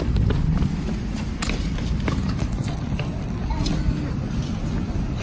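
Stroller wheels rolling over a concrete sidewalk with a steady low rumble, and footsteps and small clicks and knocks scattered throughout.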